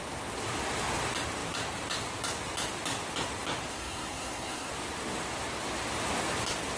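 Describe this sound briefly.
Hammer blows on a chisel cutting through the burnt copper windings of a three-phase electric motor's stator, to strip the old coil for rewinding.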